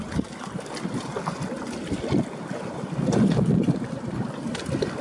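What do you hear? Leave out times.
Wind buffeting the microphone in irregular gusts over a steady rush of water.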